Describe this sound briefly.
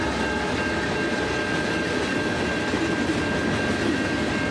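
CN freight train passing at speed.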